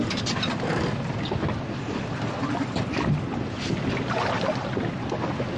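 Wind buffeting the microphone and water moving against a small fishing boat's hull, with a few sharp knocks near the start and again about two and a half seconds in.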